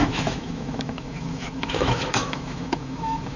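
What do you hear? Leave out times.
Small metal clicks and scrapes from a valve spring compressor and tools being worked on an LS400's aluminium cylinder head.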